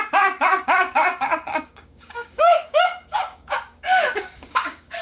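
A woman laughing hard in a quick run of pulsing laughs, pausing briefly about two seconds in and then laughing again.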